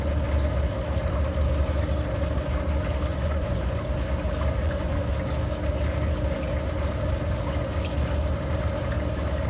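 Aquarium filter pump running: a steady low hum with a constant watery hiss and a faint high whine.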